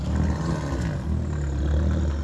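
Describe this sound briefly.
Modified Skoda Octavias driving slowly past on gravel, their engines revving up and down several times over a steady low rumble.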